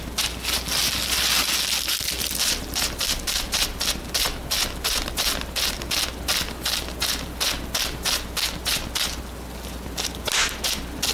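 Scrunched-up, paint-loaded bubble wrap dabbed again and again onto paper: quick crinkly taps about three a second, with one sharper click near the end.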